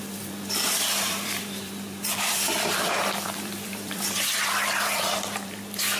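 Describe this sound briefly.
Silicone spatula stirring granulated sugar into chopped raw strawberries in a nonstick pot: about eight separate scraping strokes with short pauses between. A steady low electrical hum runs underneath.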